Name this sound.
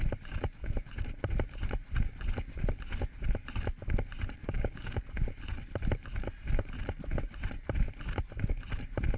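running footsteps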